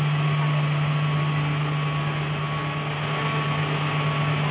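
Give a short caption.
A steady low machine drone, like a motor running without let-up, with a faint high whine held above it.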